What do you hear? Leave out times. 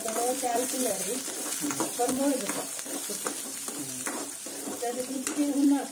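Cubed onions sizzling in hot oil in an aluminium kadai.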